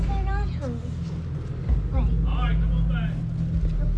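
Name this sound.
taps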